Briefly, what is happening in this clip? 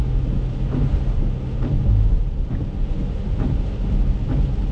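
Acura MDX driving on a rain-soaked road, heard from inside the cabin: a steady low rumble of tyres and car, with rain ticking on the windshield.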